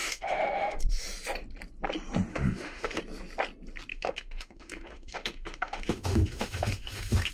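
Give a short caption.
Close-miked eating sounds: a person chewing and crunching through spicy tteokbokki rice cakes and fried food, with many small wet clicks and bites.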